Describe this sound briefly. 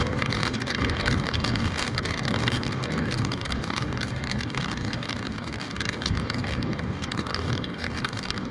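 Rain crackling on an action camera's housing during a motorcycle ride in a downpour: a dense, steady stream of tiny clicks.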